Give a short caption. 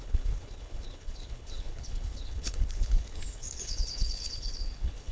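Wild songbirds singing: repeated short, high-pitched phrases of chirps and trills, several times over, above a low steady rumble of outdoor noise.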